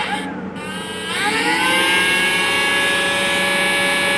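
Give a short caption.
FMS Kingfisher 1400 mm RC plane's brushless electric motor, run on a 4S battery through a 40 amp ESC, spinning its propeller.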